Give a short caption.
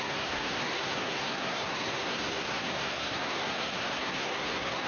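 FlowRider surf machine running: a steady, even rush of a thin sheet of pumped water flowing fast up its ramp.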